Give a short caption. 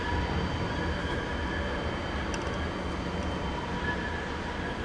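Freight cars of a slowing CSX mixed manifest train rolling away at low speed: a steady low rumble with a thin, high wheel squeal that comes and goes.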